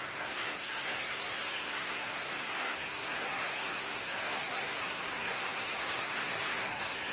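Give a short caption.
Fire hose nozzle spraying a strong water stream, a loud steady rushing hiss.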